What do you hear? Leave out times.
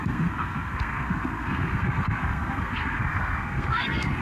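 Sports-field ambience: distant players' voices and play carry across the field over a low irregular rumble.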